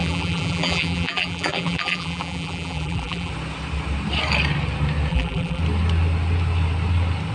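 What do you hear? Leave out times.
Metal spatula stirring and scraping against a wok of onions, chillies and spices frying in oil, over a steady sizzle. The scrapes come thick and irregular.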